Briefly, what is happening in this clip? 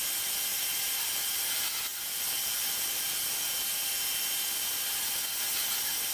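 Homemade metal lathe running steadily while a cutting tool turns a small metal part: the motor and spindle hum with steady tones over the hiss of the cut.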